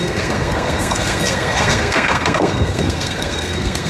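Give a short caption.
Sawmill machinery.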